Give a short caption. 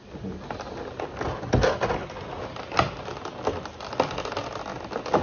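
Clear plastic packaging crinkling and crackling as a blister tray and plastic bag are handled and pulled apart.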